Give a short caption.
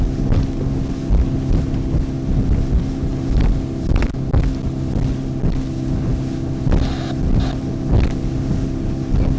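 Motorboat engine running steadily at high speed.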